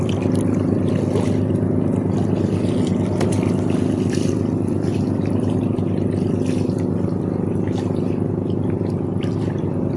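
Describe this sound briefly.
Water dripping and splashing off a wooden paddle as a small boat is paddled, with scattered light clicks.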